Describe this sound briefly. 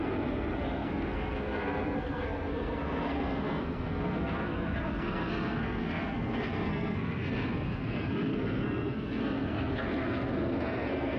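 Jet airliner engines during departure climb-out, a steady loud rumble.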